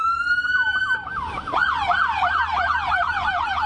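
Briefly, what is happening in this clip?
Police car siren.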